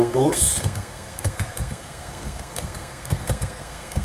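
Keys tapped on a computer keyboard in quick, irregular succession as text is typed.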